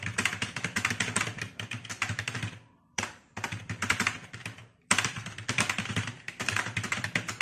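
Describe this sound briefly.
Fast touch-typing on a full-size external computer keyboard at about 86 words a minute.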